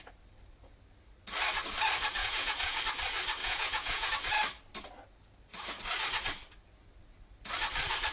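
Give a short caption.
Suzuki Vecstar 150 scooter's electric starter cranking the engine in three bursts, a long one, a short one and another long one, each cut off abruptly. The engine turns over but never catches: a no-start, here caused by a broken wire in the electrical system.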